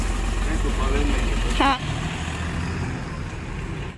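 A small hatchback's engine runs with a steady low hum for about two seconds, then grows quieter as the car pulls away and drives off. A brief word is spoken just before it moves off.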